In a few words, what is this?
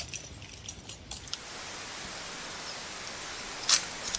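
clicking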